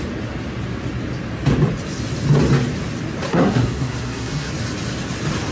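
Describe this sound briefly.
A Chinese cleaver slicing through a block of pressed ham and knocking on a plastic cutting board.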